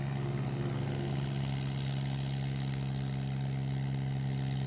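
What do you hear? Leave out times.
New Holland 3630 tractor's three-cylinder diesel engine running at steady revs while pulling two loaded sugarcane trolleys.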